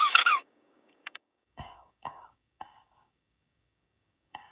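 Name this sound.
woman's voice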